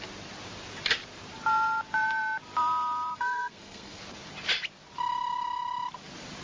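Push-button telephone being dialled: four short two-tone keypad beeps in quick succession about one and a half seconds in, then one steady beep about a second long. Two short sharp noises come shortly before and after the dialling.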